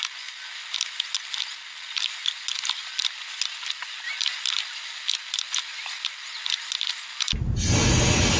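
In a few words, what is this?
spray can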